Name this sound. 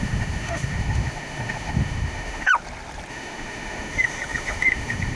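francolin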